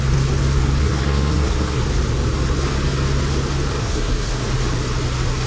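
Steady rushing of fast-flowing floodwater, with a constant low hum underneath.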